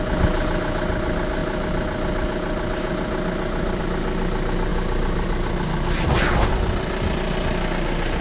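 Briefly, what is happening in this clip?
A motor vehicle's engine idling steadily.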